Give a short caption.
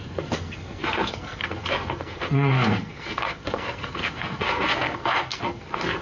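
Close-miked chewing of cheese pizza: wet smacking, lip and tongue clicks and swallowing.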